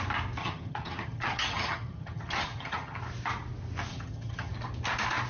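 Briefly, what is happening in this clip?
Hard plastic parts of a Graco Cuddle Cove bassinet frame knocking and clicking as the tube arms are worked into their connectors to make them latch. The result is a string of sharp clacks.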